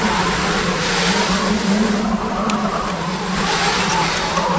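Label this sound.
wind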